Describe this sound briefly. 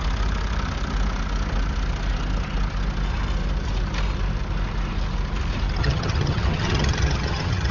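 1968 Massey Ferguson 135's 2.5-litre three-cylinder Perkins diesel engine running steadily.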